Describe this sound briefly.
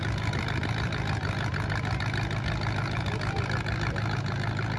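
Demolition derby car engines idling steadily.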